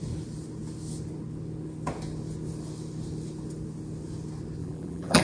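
A low steady hum in the kitchen, a light click about one and a half seconds in, then a sharp metallic clatter near the end as a gas stove's burner grate is lifted.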